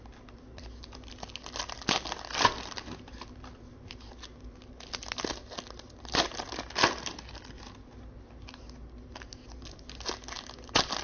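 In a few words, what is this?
card pack wrapper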